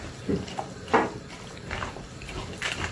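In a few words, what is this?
water tap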